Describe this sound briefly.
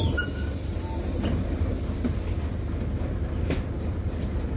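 PAZ 320414 city bus heard from inside the cabin.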